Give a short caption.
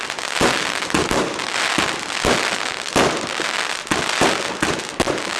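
Wolff Jackhammer compound firework firing.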